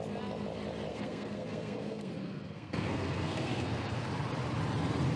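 Small two-stroke engine of a China Ped X5 stand-up scooter (63cc Huasheng) running steadily. About three seconds in the sound breaks off abruptly and comes back louder and lower-pitched.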